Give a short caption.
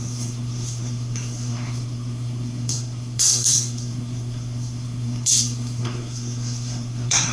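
Heavy metal chain and cuffs clinking and rattling in irregular clusters as they are handled and locked to a metal folding chair, each clink ringing briefly. A steady low hum runs underneath.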